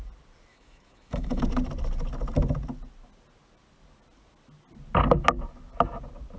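Knocks and rubbing handling noise on a plastic sit-on-top fishing kayak while a freshly caught fish is held and unhooked, in two loud spells: one about a second in, and a second with several sharp knocks from about four and a half seconds in.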